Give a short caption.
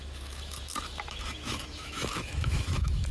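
Knife blade shaving thin curls off a stick of dry kindling to make a feather stick: a run of short scraping strokes, each with a sharp click of the blade on the wood.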